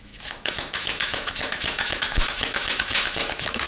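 Deck of tarot cards being shuffled by hand: a rapid run of papery clicks that starts about half a second in and stops abruptly at the end, with one louder knock a little past halfway.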